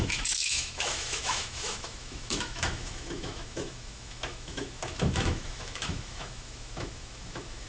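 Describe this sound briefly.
Double-sided tape being pulled from its roll, peeled from its backing and pressed by hand onto a window frame: a few short rasps of tape tearing away, with soft taps and rubbing between them.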